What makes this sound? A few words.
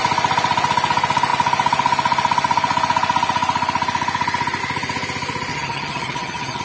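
power tiller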